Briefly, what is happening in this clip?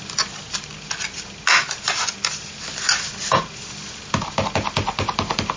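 A clear acrylic stamp block tapped rapidly on a plastic-cased ink pad to ink the stamp.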